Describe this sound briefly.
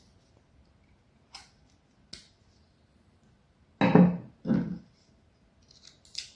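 Small hand gouge paring into a fallen branch: a handful of short, separate cuts.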